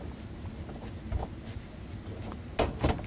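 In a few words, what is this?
dishwasher rack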